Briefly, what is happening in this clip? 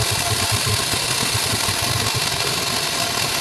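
The spindle of a Chinese 6040 CNC mill runs steadily while a 10-degree V-cutter engraves isolation traces into a copper-clad PCB. It gives an even hiss over a fluttering low rumble.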